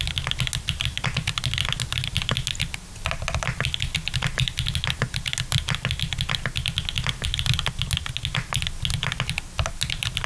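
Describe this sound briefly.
Typing on a Sangeo60 gasket-mount custom mechanical keyboard with lubed SP-Star Polaris Grey switches, aluminium plate, plate foam and GMK Laser keycaps: a fast, dense run of keystrokes.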